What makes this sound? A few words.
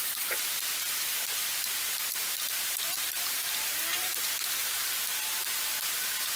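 soldering iron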